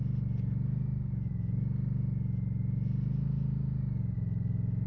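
Indian Scout's liquid-cooled V-twin engine running steadily under way, its note dipping slightly twice.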